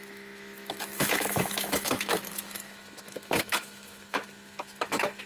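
Holmatro hydraulic rescue tool lifting a car's steering wheel and dash: a steady hum under a run of sharp clicks, snaps and crackles of stressed metal and trim, densest from about one to two and a half seconds in, then a few single snaps.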